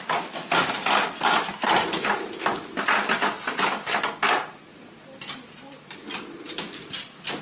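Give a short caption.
A dog clattering and scraping a small foil pâté tray held in her mouth against a wooden floor and cupboard.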